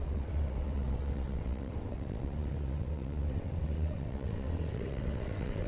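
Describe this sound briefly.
City street ambience: a steady low rumble of traffic, with a few faint clicks.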